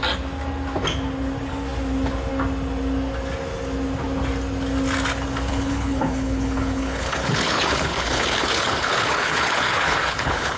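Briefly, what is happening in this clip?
Caterpillar excavator running with a steady engine-and-hydraulic hum while it tears into a wood-frame house.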